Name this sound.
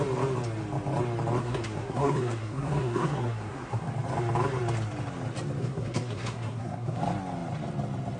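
snowmobile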